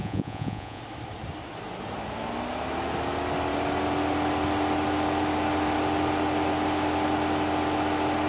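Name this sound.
gunshot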